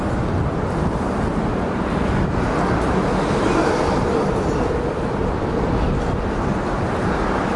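Steady rumble of traffic crossing the bridge overhead, with a faint tone swelling and fading about halfway through.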